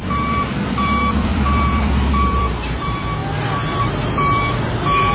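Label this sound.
reversing alarm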